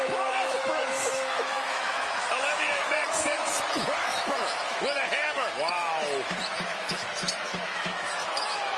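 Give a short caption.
Arena crowd noise during a live college basketball game, with a basketball dribbling on the hardwood court and sneakers squeaking on the floor.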